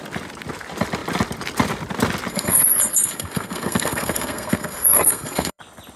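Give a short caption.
Urban Terrain mountain bike rattling and clattering as it rides over a loose, rocky dirt track, with tyres crunching on the stones.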